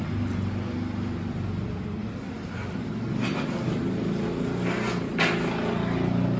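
A low, steady engine rumble, with two brief hisses about three and four and a half seconds in.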